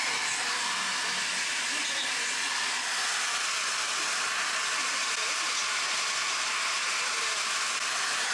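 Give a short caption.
Handheld hair dryer running, blowing a loud, steady rush of air over a wet dog's coat, with a faint steady whine from its motor.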